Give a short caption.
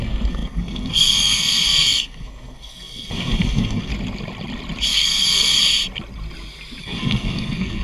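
A scuba diver breathing through a regulator underwater.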